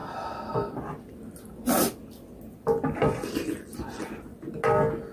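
Mouth sounds of people eating spicy soft-tofu ramen: slurps of noodles and soup and short sharp breaths. There is a burst about two seconds in, a short voiced sound around three seconds, and the loudest burst near five seconds.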